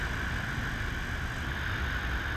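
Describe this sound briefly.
Airflow buffeting an action camera's microphone in paragliding flight: a steady rush with a low rumble that rises and falls, and a few brief louder gusts.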